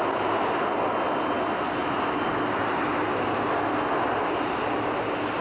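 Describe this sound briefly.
Jet engines of a Boeing 787-9 Dreamliner at climb power just after takeoff, heard from the ground as a steady rumble of jet noise with a thin, constant high whine over it.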